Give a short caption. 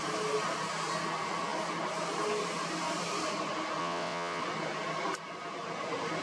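Kobelco SK200 excavator's diesel engine running steadily under load as it digs soil.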